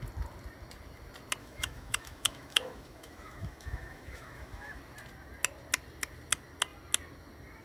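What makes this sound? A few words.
tongue clicks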